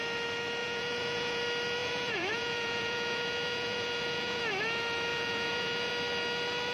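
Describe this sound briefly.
Portable onsite crankpin machining rig running as it cuts a crankshaft crankpin.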